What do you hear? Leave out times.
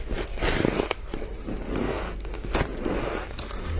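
Close-miked biting and chewing of soft, powdery ice.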